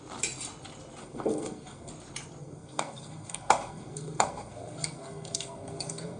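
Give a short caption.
A metal fork clinking and scraping against ceramic dinner plates, in scattered sharp clicks, over a steady low room hum.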